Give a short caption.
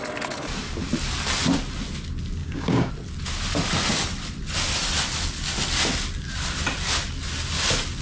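Unpacking by hand on a wooden workbench: items knock and clack as they are set down and handled.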